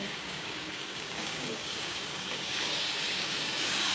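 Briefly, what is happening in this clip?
Water poured from a jug into a hot iron kadai of fried masala and chicken, hissing and sizzling as it hits the hot oil.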